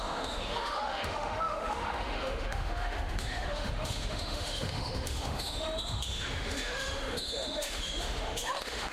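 Basketball game in a school gym: a ball being dribbled on the hardwood floor, with spectators and players calling out over each other and the large hall echoing.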